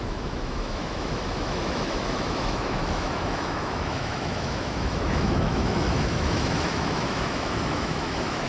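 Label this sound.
ocean surf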